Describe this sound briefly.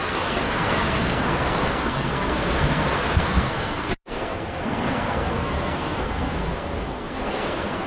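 Sea swell washing and lapping around a sea kayak and against the rock walls of a sea cave, a steady wash of water.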